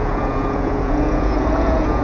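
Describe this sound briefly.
Diesel engines of heavy earthmoving machinery running under load, with a reversing alarm beeping repeatedly over them.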